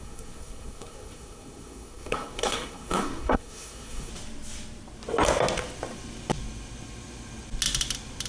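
Kitchenware being handled, with a few sharp clicks and knocks. A glass baking dish of marinating chicken is covered and moved, the loudest knock coming about five seconds in. Then there is a short clatter near the end as marinated chicken thighs are set on a metal wire rack over a sheet pan.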